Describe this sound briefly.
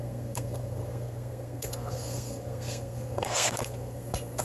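Handling noise: scattered short scrapes and clicks over a steady low hum.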